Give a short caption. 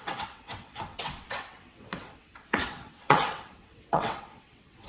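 Kitchen knife chopping diced carrots on a plastic cutting board.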